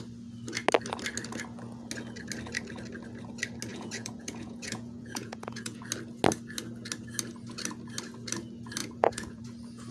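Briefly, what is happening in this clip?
Magnum XL 1.20 four-stroke glow engine, still hot, being turned over slowly by hand, giving irregular squeaks and metallic clicks from inside it over a faint steady hum. The noise began after the engine died at full throttle, and the owner fears it means overheating or valves set too tight.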